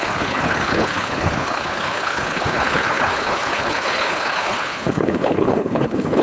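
Steady roadside vehicle noise: engines running and motorway traffic hissing by. After a cut about five seconds in, it gives way to a louder, uneven rumble.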